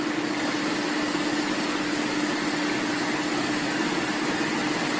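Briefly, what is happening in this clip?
HDTM-M22 three-strand rope making machine running, a steady mechanical whir with a constant hum.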